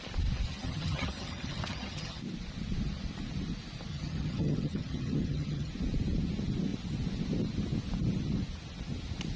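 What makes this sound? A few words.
wind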